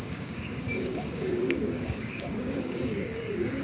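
Domestic pigeons cooing in a run of low, repeated phrases, with a couple of faint ticks.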